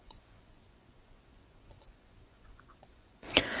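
A few faint computer mouse clicks, scattered over near silence, as windows are closed.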